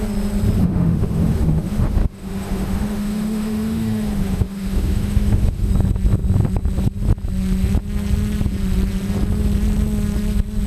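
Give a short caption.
Quadcopter's electric motors and propellers whining, heard from a camera carried on the craft, the pitch wavering up and down as the throttle changes. Rough buffeting noise runs underneath.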